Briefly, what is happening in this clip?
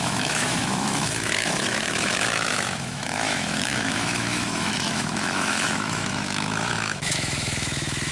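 Motocross bikes racing on a dirt track, their engines revving hard and rising and falling in pitch as the riders accelerate through turns and over crests.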